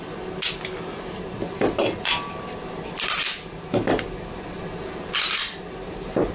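Handling noise from two polymer striker-fired pistols, a CZ P-10 C and an H&K VP9, as their magazines are dumped out: about a dozen separate sharp clicks and clacks, some in quick pairs.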